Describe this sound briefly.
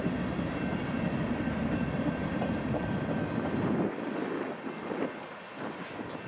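Freight train cars, covered hoppers and tank cars, rolling past close by: a steady rumble of steel wheels on rail with a rapid clickety-clack over the rail joints and faint high wheel squeal.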